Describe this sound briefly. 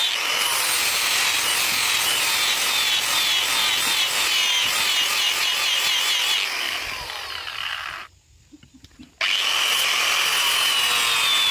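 Angle grinder grinding the steel blade of a slaughtering machete.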